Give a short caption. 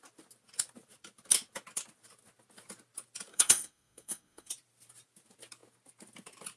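Scattered clicks and knocks of the vacuum cleaner's plastic housing being handled.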